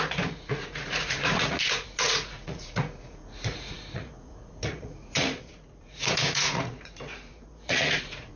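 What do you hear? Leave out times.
Meat cleaver chopping a mud crab on a wooden chopping board: a long series of irregular heavy knocks, some in quick clusters of two or three.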